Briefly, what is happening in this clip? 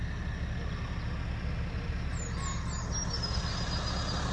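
Small birds chirping and calling in short falling notes and trills, over a steady low hum.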